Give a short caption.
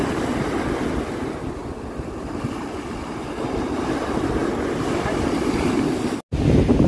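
Ocean surf breaking and washing up the sand, with wind rumbling on the microphone.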